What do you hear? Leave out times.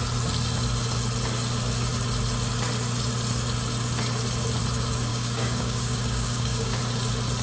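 Water running steadily from a bathroom tap into the sink, an even hiss with a low steady hum beneath it.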